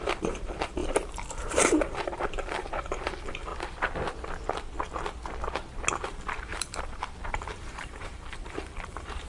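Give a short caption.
Close-miked eating of stir-fried glass noodles.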